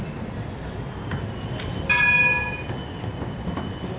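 A rail vehicle rumbling past, with a brief high ringing tone about two seconds in.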